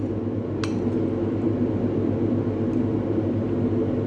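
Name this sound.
cutlery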